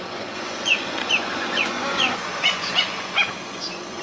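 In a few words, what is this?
waterbird flock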